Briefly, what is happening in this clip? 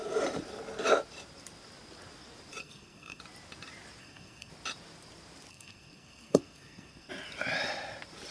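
Metal spoon scraping and knocking against a metal cooking pot as cooked rice is scooped out and dropped into an iron wok. Scattered sharp clinks between stretches of scraping.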